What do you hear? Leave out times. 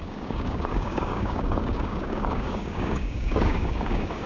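Wind buffeting the microphone of a camera on a moving mountain bike, a heavy uneven rumble, mixed with tyre and trail noise over rock and gravel.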